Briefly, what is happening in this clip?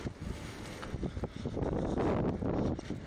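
Wind buffeting the microphone of a phone carried on a moving mountain bike, with two louder gusts.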